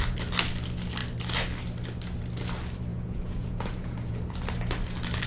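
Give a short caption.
Foil hockey card packs being torn open and crinkled by hand, a run of irregular sharp crackles and rustles. A steady low hum runs underneath.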